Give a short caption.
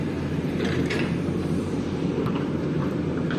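Steady low drone of a backhoe loader's engine running at work, with scattered light clicks and scuffs of footsteps on concrete and loose stone.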